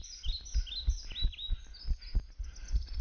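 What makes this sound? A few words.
footsteps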